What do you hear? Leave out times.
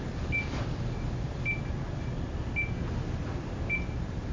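Bedside patient monitor giving its steady pulse beep.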